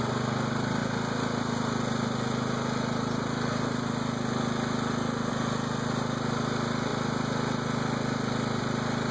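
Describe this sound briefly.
Craftsman riding lawn tractor's engine running steadily while the tractor is driven, heard close up from the seat.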